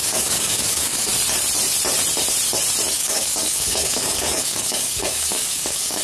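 Sliced green chillies, ginger and garlic sizzling in hot oil in an aluminium pan, with a steel spoon scraping and tapping the pan a few times a second as they are stirred. The sizzle eases slightly toward the end.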